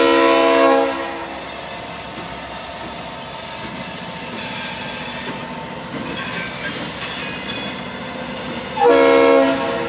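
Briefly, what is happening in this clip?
Norfolk Southern GE Dash 8-40CW locomotive 8321 sounding its air horn as it approaches and passes at the head of a freight train.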